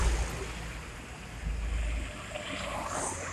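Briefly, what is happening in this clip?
Loaded diesel truck passing close by, its engine and tyre rumble fading as it moves away.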